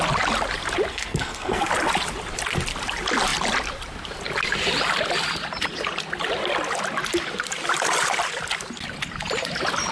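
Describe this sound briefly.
Double-bladed kayak paddle strokes in calm canal water.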